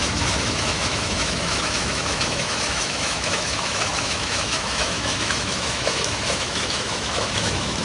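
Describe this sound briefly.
Heavy rain falling steadily, an even hiss with no break.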